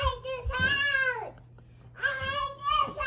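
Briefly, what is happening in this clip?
A toddler singing out in a high, wavering voice: two long sung phrases with a short pause between.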